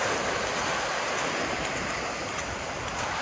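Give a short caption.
Ocean surf.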